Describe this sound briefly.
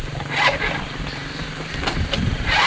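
Small motorcycle engine running as it is ridden.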